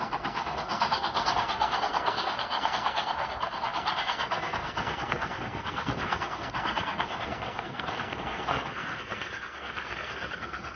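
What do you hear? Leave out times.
Steam hissing in pulses around a steam-hauled railway carriage on the move.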